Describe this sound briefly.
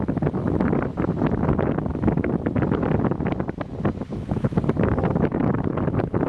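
Wind buffeting the microphone in uneven gusts, with small waves washing onto the shore.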